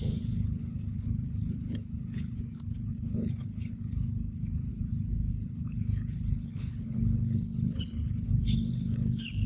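Forest ambience: a steady low rumble with scattered faint chirps and clicks, which grow busier in the second half.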